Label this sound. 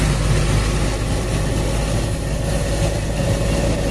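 vehicle engine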